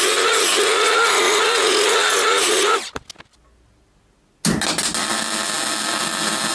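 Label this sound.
welder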